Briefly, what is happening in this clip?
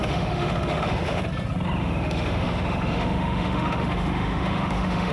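Motorcycle engine running steadily under way, with road noise.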